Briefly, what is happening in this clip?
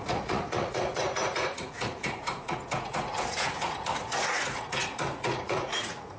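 Hand hammer striking a red-hot quarter-inch square steel bar, bending it around a 1.5-inch steel mandrel held in a vise.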